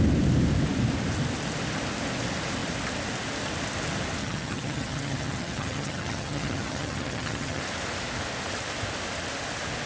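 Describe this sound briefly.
Steady rain hissing throughout, with rolling thunder.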